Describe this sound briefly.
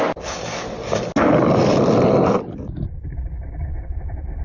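Skateboard rolling over concrete, loud, with several sharp clacks of the board, echoing in a concrete tunnel.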